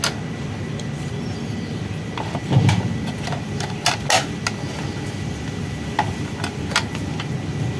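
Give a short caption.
Scattered sharp clicks and taps of hard plastic as a toy train is handled and its battery cover is fitted.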